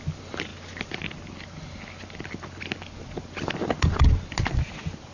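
Cat biting and chewing on a pink rubber grooming brush: a run of small clicks and crunches, with a louder cluster of bumps about four seconds in.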